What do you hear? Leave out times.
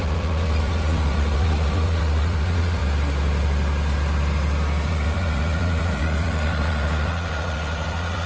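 Heavy diesel engine of earthmoving machinery running steadily with a deep drone.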